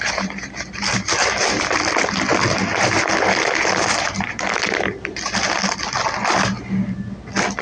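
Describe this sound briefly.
Cardboard and paper packaging being handled and opened by hand: irregular crinkling, crunching and rustling in short spells with brief pauses between them.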